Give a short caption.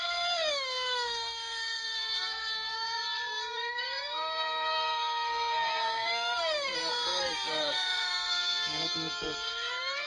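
Several F3D pylon-racing model airplanes running their small two-stroke glow engines flat out with a high, overlapping whine.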